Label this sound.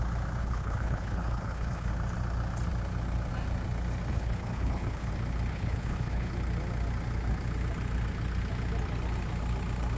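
tractor engine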